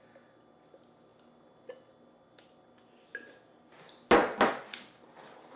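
Clatter at a table during a crab meal: a few faint clicks, then two loud, sharp knocks about a third of a second apart around four seconds in, followed by lighter clicks and handling.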